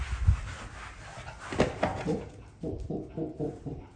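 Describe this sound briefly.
Close-up rustling and handling of a fabric pet carrier as it is opened and a toy poodle is let out.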